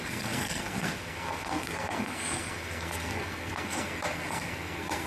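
A French Bulldog mouthing and pushing a small clear plastic box, with scattered sharp clicks and scrapes of plastic, the loudest about halfway through and near the end, over a low steady hum.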